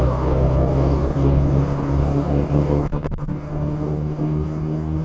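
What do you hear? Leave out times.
Honda CD185 180cc four-stroke parallel-twin motorcycle engine running under way.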